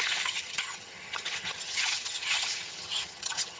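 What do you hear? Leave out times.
Scrambled eggs sizzling in a small steel skillet over a campfire while a fork stirs and scrapes against the pan in quick irregular strokes.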